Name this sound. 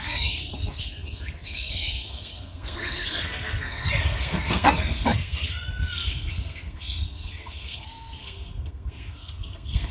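animal calls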